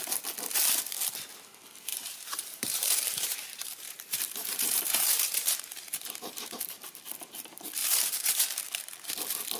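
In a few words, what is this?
metal foil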